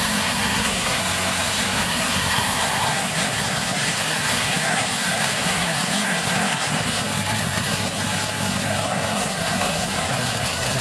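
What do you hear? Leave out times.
A B-24 Liberator's Pratt & Whitney R-1830 Twin Wasp radial engine running steadily on a test stand, propeller turning.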